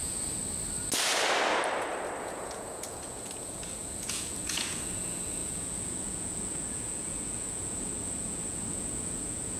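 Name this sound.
rifle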